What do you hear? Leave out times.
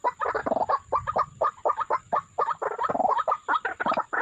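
White-breasted waterhens calling: a long, fast run of repeated clucking, croaking notes.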